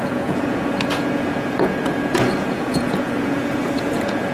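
Push-in hose coupling on a Hydrafacial skin-care machine clicking as it is pressed and worked by hand: two sharp clicks about half a second apart near the middle, the second the loudest, over a steady low hum.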